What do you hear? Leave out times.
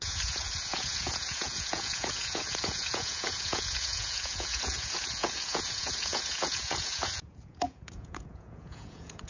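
Bacon-wrapped pork rolls sizzling in a cast-iron frying pan.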